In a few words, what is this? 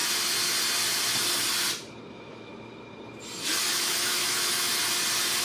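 drill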